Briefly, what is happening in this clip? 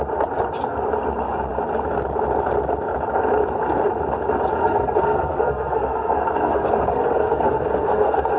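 Side-by-side UTV's engine and drivetrain running under way on a dirt trail, heard from the cab. The engine note falls and rises with the throttle as the machine slows and speeds back up.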